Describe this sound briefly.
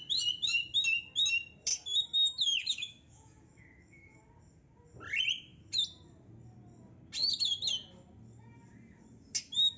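Oriental magpie-robin (kacer) singing: loud bursts of rapid, varied whistled and harsh notes, broken by short pauses.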